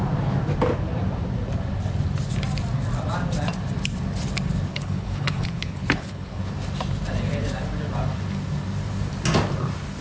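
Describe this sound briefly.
Stiff scrubbing brush worked over a wet scooter front wheel and tyre, in irregular short scratchy strokes, over a steady low hum.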